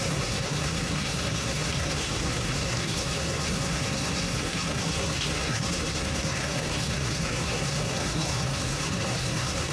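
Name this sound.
toy bricks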